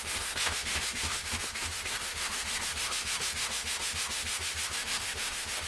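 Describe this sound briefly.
Hand sanding of a newly shaped oak handle: sandpaper rubbed quickly back and forth along the wood in rapid strokes.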